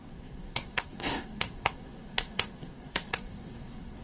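Small plastic push-buttons on a G-shaped lamp with a wireless charger and clock clicking as they are pressed, in four quick double clicks spaced under a second apart, with a short rustle about a second in. A faint steady hum runs underneath.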